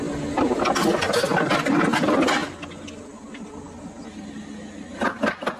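Car tyre rolling over a row of tin cans, the metal crunching and crackling for about three seconds as they are crushed flat. Near the end, a quick run of about five sharp cracks.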